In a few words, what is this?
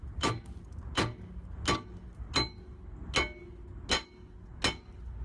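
sledgehammer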